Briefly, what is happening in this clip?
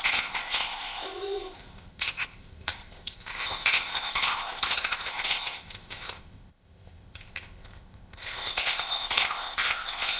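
Small plastic toy cars clattering as they roll down a plastic zigzag ramp track and out onto a wooden board.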